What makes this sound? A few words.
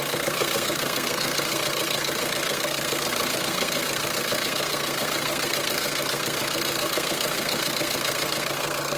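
car engine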